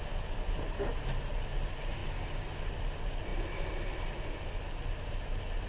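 Steady low rumble of a car driving on a tunnel road, tyre and engine noise heard from inside the cabin.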